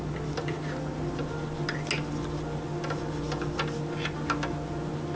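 Bamboo knitting needles clicking and tapping against each other as stitches are knitted: light, irregular clicks, with one sharper click about one and a half seconds in, over a low steady hum.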